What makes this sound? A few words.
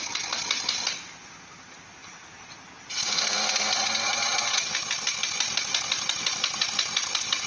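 impact wrench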